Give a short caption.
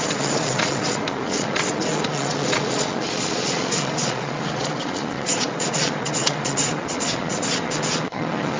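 Nail buffer block, 180-grit side, rubbing over gel nail enhancements in quick, repeated back-and-forth scratchy strokes, polishing the gel surface.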